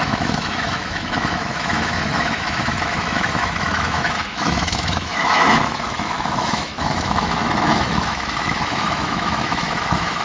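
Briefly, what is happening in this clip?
Electric arc on the roof of an electric commuter train: a loud, continuous rough roar with a few sharp cracks.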